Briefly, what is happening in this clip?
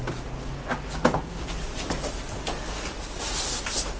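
Hiking boots being handled and wiped down by hand to disinfect them: soft rustling and scuffing with scattered light taps.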